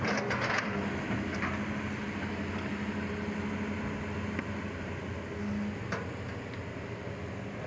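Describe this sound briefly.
Hitachi 200-class hydraulic excavator's diesel engine running steadily, with several sharp knocks from the tracks and undercarriage as the machine shifts on its tracks.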